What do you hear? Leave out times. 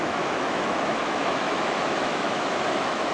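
Ocean surf breaking and washing onto a sandy beach.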